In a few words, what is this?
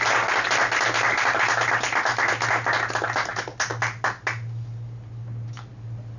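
applause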